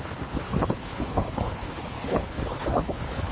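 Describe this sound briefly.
Strong gusty wind buffeting the microphone in irregular bursts, over the steady rush of heavy surf breaking and washing in.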